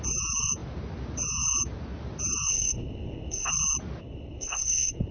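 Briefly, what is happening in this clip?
Ground cricket Dianemobius nigrofasciatus (알락방울벌레) singing at 28 °C.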